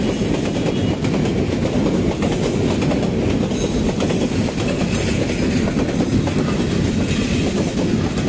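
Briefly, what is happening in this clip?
Bangladesh Railway passenger train passing close by: a loud, steady rumble of the coaches' wheels rolling over the rails, with no break.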